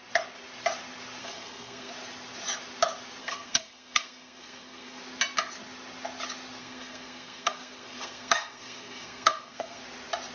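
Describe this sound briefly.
Ground Italian sausage sizzling as it fries in a stainless steel pan, while a metal slotted spoon scrapes and clacks against the pan in irregular strokes as the meat is stirred and broken up.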